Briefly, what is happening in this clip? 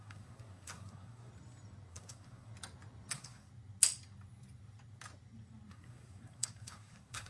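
Metal underarm crutches being adjusted to fit and handled: scattered clicks and clinks.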